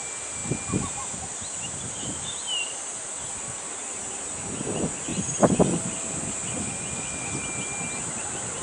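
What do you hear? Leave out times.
A bus engine drawing close.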